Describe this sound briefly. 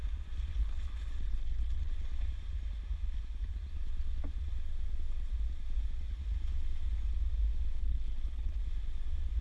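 Jeep driving slowly along a rough dirt trail, picked up by a microphone outside the body: a steady low rumble throughout.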